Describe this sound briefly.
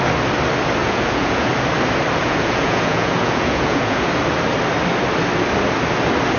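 A steady, even rushing hiss with no breaks, as loud as the speech around it, with a faint thin high tone running through it.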